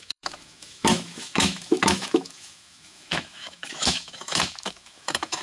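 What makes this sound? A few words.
chopping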